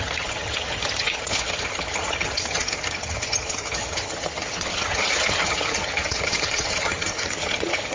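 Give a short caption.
Apple turon (apple-filled spring rolls) frying in shallow oil and caramelised sugar in a pan, sizzling with a steady hiss full of sharp crackles and clicks.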